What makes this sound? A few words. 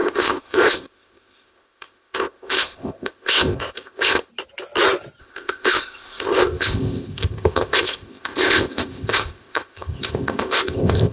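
file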